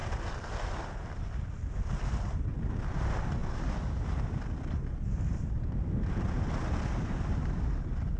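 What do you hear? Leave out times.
Wind rushing over the microphone of a skier's camera during a downhill run.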